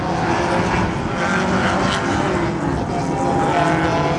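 Several folkrace cars' engines running and revving together around the track, their overlapping engine notes rising and falling.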